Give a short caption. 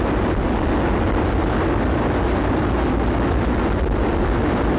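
Steady, loud engine noise of a military transport aircraft in flight, heard inside its cabin.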